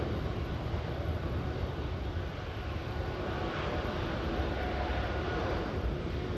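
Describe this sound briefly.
Boeing 777-300ER's GE90-115B turbofans at takeoff thrust: a loud, steady jet roar as the airliner climbs out.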